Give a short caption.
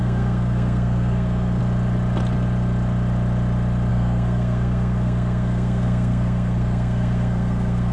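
Generator running at a steady, constant hum to power the boat's LED flood lights. A few sharp knocks of gear on the boat come through over it.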